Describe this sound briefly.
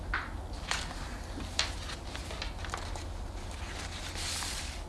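Paper rustling and crackling as a handwritten letter is taken from its envelope and unfolded, in sharp irregular crinkles over a low steady room hum.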